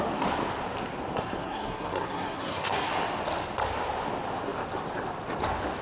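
Ice hockey play: skates scraping the ice under a steady wash of rink noise, broken by several sharp clacks of sticks and puck.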